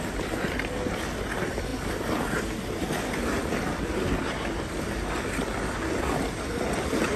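Ice skate blades scraping and gliding on an outdoor rink, heard through a steady rushing of wind on the microphone, with faint short scrapes.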